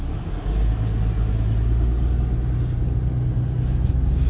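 Car engine and low rumble heard from inside the cabin as the car pulls forward slowly. The rumble swells about half a second in and then holds steady.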